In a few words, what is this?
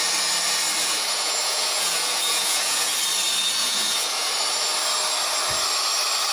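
angle grinder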